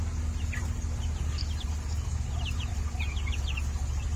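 Young silkie chickens peeping: many short, high, falling peeps scattered throughout, over a low steady hum.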